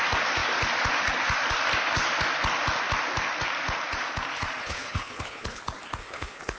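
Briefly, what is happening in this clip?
Audience applauding.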